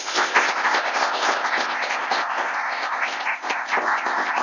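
Audience applauding, a dense steady clapping that breaks out all at once.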